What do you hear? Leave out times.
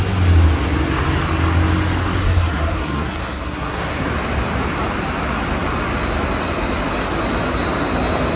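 Alstom Citadis tram running on its rails.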